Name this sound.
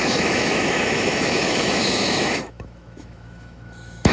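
gas torch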